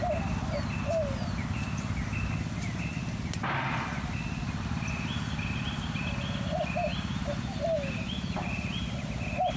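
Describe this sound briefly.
Birds chirping: short calls repeated in small groups, some lower and some higher, over a steady low hum.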